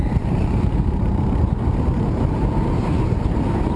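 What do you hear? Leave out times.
Go-kart engine running hard, heard from onboard the kart, its pitch rising and falling as the kart accelerates and slows through the corners.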